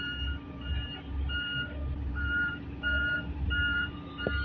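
Backup alarm on heavy road-building machinery beeping about one and a half times a second, over the low rumble of diesel engines.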